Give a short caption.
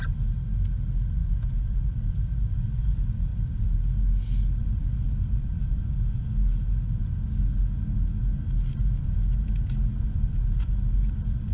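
Inside a moving vehicle's cabin: a steady low rumble of engine and tyre noise while driving on a snow-packed road.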